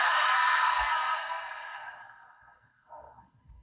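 A woman's long, breathy exhale through the mouth, a sigh releasing a breath held at the top of a full inhale. It starts strong and fades out over about two and a half seconds.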